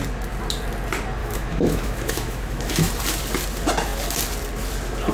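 Hard plastic card cases being handled and set down on a table: a few light knocks and clicks, the loudest about one and a half seconds in.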